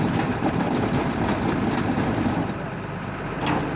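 Tow truck running with a steady rumble and irregular clanks and rattles, with one sharp clank near the end.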